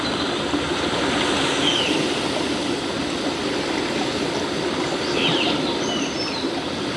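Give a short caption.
Graphite pencil shading on paper: a steady scratching made of many quick back-and-forth strokes.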